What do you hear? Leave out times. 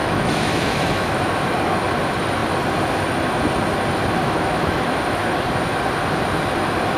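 EP2K DC electric locomotive standing with its cooling fans and blowers running, a steady drone.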